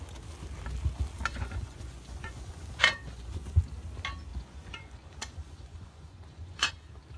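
Trace chains and harness hardware of a team of two draft horses clinking irregularly as the team drags a tractor-tire sled, with the loudest clinks about two and a half seconds in and again about six and a half seconds in, over a low steady rumble.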